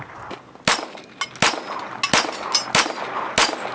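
Five gunshots about two-thirds of a second apart, the bullets striking swinging steel plate targets.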